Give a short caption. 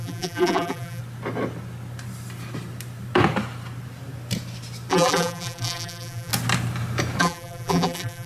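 Plastic and glass bottles and jars being picked up, shifted and set down on a cabinet shelf: scattered light knocks and clinks with a few short scrapes, over a faint steady low hum.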